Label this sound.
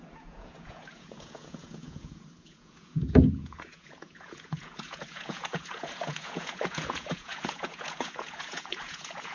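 canoe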